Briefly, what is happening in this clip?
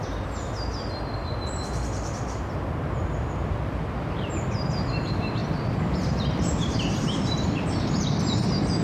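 Several songbirds singing together, many quick high notes and trills overlapping throughout, over a steady low background noise.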